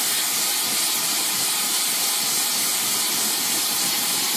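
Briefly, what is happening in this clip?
Oxyacetylene torch flame burning with a steady hiss while it heats the edge of a large Damascus steel blade for differential edge hardening.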